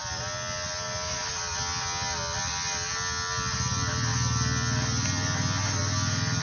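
Electric hair clipper buzzing steadily as it is run through hair. About three and a half seconds in, the buzz grows fuller and lower.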